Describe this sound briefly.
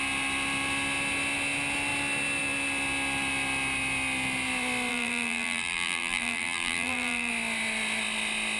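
Historic Grand Prix open-wheel race car's engine heard from the cockpit at racing speed, pulling hard up through the gears.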